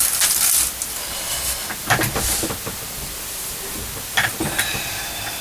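Rustling of lace and small taps and clicks as ribbon roses are handled and pressed onto a fabric fan on a cutting mat.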